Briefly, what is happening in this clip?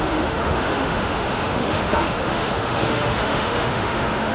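Wind buffeting the microphone: a steady rushing noise with a fluttering low rumble, and faint distant shouts from players now and then.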